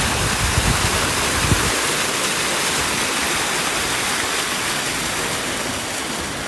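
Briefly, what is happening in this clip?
Ornamental fountain splashing steadily, with jets falling into the basin and water pouring down a wall.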